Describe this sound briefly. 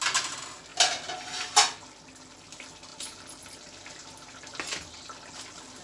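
Metal ladle and utensils clinking and knocking against a kadai of simmering curry and the steel stove top, in scattered light taps.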